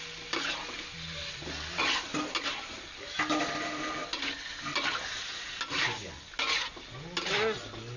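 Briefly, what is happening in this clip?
Squid and tomato frying in a wok with spice paste, sizzling steadily, while a metal spatula scrapes and clacks against the pan as it is stirred.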